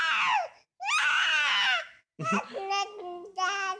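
Baby vocalising in about three long, high-pitched cry-like wails, each sliding down in pitch toward its end.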